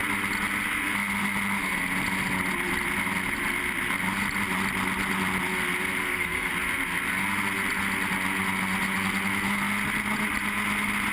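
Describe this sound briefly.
125cc grass-track racing motorcycle engine running hard and steady as the bike laps, heard from a camera mounted on the bike. The engine note holds at high revs with only small rises and dips as the rider eases and opens the throttle.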